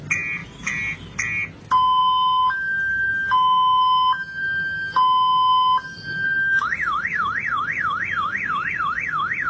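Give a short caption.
Motorcycle anti-theft alarm sounding and cycling through its tones: a fast up-and-down warble.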